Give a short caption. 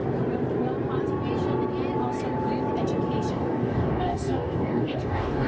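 Steady low drone of a whale-watch boat's engines heard inside its enclosed passenger cabin, under the chatter of many passengers.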